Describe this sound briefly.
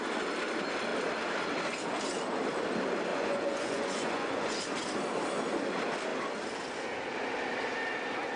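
Freight wagons rolling off the hump of a railway shunting yard, wheels clattering over rail joints and points.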